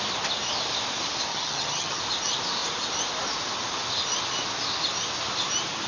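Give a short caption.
Small songbirds chirping and twittering in many short, quick notes over a steady background hiss.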